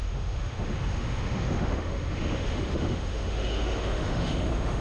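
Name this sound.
diesel locomotive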